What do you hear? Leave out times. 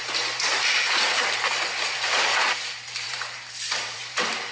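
A short social-media video playing through a phone's speaker: a noisy, hissy mix with repeated taps and thumps of a woman cartwheeling across a hardwood floor.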